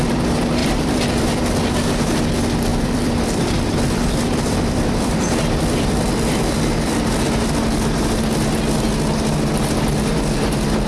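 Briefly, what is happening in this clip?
Volvo B7TL double-decker bus's engine cooling fan droning a steady hum over engine and road noise while the bus is under way, heard inside the cabin.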